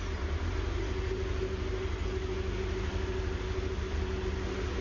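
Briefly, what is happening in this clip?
Naturally aspirated Toyota 4A-GE four-cylinder breathing through individual throttle bodies, on a chassis dyno pull: it runs steadily at low revs.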